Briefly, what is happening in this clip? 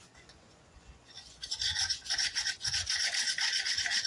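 A friction fire roll being rolled rapidly back and forth under a wooden board against concrete.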